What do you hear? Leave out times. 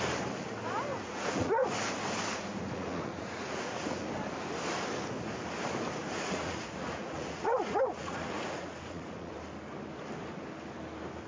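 Wind rushing over the microphone and choppy sea slapping and spraying against an inflatable zodiac boat under way.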